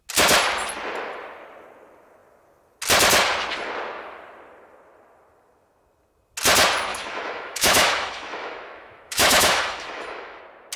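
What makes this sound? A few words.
machine gun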